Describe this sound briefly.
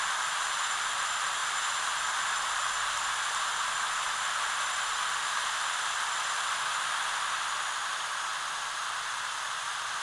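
Sound decoder's recording of a Siemens SC-44 Charger's Cummins QSK95 diesel prime mover running under throttle, played through an N scale model locomotive's tiny speaker.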